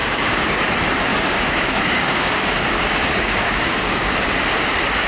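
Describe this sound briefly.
Small waves breaking and washing up a sandy beach.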